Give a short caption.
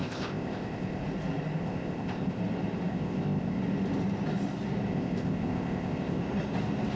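Diesel railcar engine running steadily, heard from inside the cab while the train stands still.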